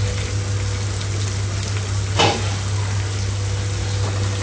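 Chopped onions with green chillies, garlic and curry leaves sizzling steadily in hot oil in a nonstick frying pan, softened after covered cooking on low flame, with one sharp pop about halfway through over a low steady hum.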